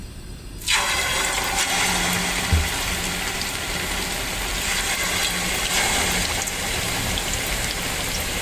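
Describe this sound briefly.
Chicken breast skewers deep-frying in hot oil.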